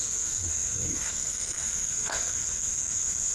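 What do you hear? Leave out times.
Steady, high-pitched drone of insects calling without a break.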